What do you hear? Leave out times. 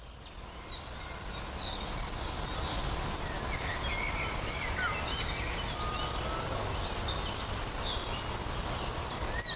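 Outdoor bird ambience over a low rumble, with faint scattered chirps.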